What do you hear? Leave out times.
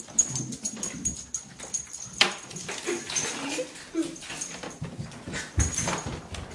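A small dog whines in short, scattered cries as it goes after a vibrating nano bug toy, with many sharp clicks and taps throughout.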